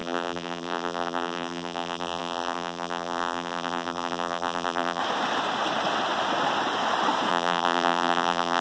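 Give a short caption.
Shallow rocky stream rushing steadily over stones.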